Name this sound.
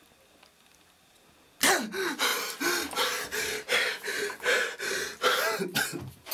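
man's voice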